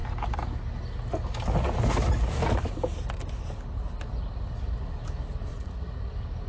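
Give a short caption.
Shopping being loaded into a car trunk: a run of knocks and clatter.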